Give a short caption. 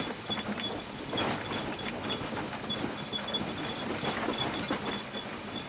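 Pennsylvania Railroad steam locomotive 643 heard from its cab while under way: a steady rumble and hiss with frequent clicks and knocks.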